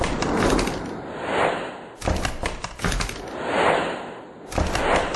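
Repeating whoosh and impact effects: a cluster of rapid clicks and thuds about every two and a half seconds, each followed by a whoosh that swells and fades.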